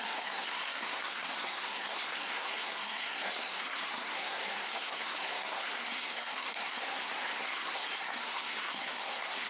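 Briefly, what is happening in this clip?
Water jetting from an inflow pipe and splashing steadily into a trout pond.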